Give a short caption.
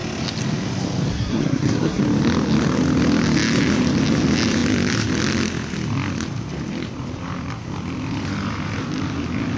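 A pack of motocross motorcycles with engines revving and wavering in pitch.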